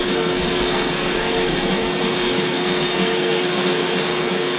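Microaces Airco DH.2 micro RC airplane's electric motor and propeller running at a steady low throttle, a steady hum with an even hiss, flown slowly near stall speed.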